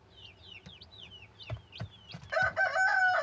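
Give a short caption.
Newly hatched chicks peeping continuously in short high chirps.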